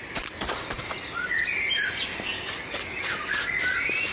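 Forest birds chirping and twittering, many short gliding calls overlapping. About a third of half a second in comes a brief swish, followed by a few sharp clicks.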